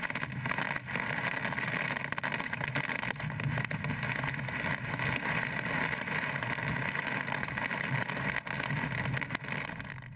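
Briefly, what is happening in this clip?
Torrential rain mixed with hail pelting a car's roof and windscreen, heard from inside the cabin as a loud, dense hiss full of sharp hits.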